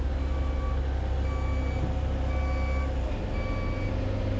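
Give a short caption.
Heavy diesel paving machinery running: an asphalt paver, dump truck and roller, with a deep engine drone that shifts in level a couple of times.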